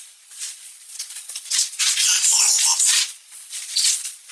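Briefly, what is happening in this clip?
A cloth towel rubbed in quick strokes over the powder-coated face of a BBS alloy wheel, wiping off ceramic coating that has flashed. It is a series of scratchy swishes.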